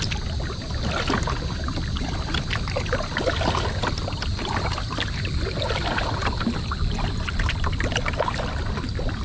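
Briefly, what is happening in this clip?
Water lapping and trickling against the hull of a moving kayak on a lake: many small irregular splashes and drips over a low steady rumble.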